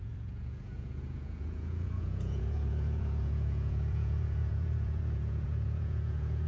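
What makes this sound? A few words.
vehicle engine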